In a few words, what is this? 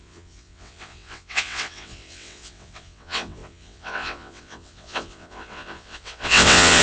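impact wrench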